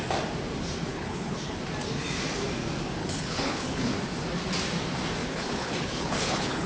berlin, urban hospital - x-ray department
Urbankrankenhaus / Urban-hospital
waiting for x-ray in the hallway
Berlin, Germany, 10 January 2010, 23:45